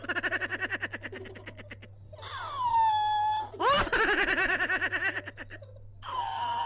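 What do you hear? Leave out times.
High-pitched laughter in rapid pulsing bouts of 'ha-ha-ha', its pitch sliding up and down, in about five bursts with short breaks between them.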